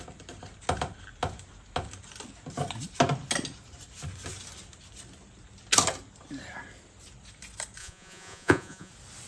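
Scattered sharp plastic clicks and knocks from a car door speaker and its wiring connector being unplugged and lifted out of the inner door, with the loudest click about five and a half seconds in.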